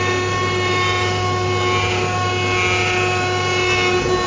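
Desktop CNC router spindle running at a steady whine while its end mill cuts into a solid block of pressure-treated wood. The cutting noise swells and eases as the bit moves along the cut.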